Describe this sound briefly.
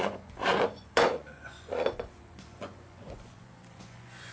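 Rubbing and rustling of bedsheets as a glass liquor bottle is picked up and handled.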